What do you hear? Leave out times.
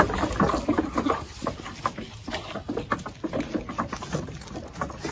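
Nigerian Dwarf goat kids' hooves clattering on a wooden platform and bench as they jump on and off and scramble over it: a patter of many irregular taps and knocks.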